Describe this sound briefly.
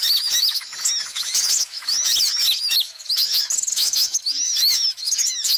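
Konin (kolibri ninja) sunbird calls in a lure recording: a loud, dense, unbroken stream of rapid, high-pitched chirps and twitters, the kind of call played to draw in wild sunbirds and provoke rival males.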